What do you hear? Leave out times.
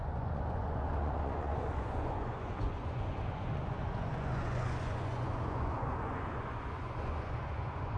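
Steady low rumble of wind and road noise on a bicycle-mounted camera's microphone.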